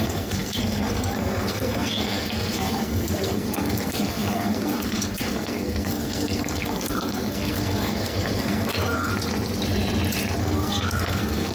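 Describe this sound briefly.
Fish curry simmering in a pan on the stove: a steady sizzle with scattered small pops.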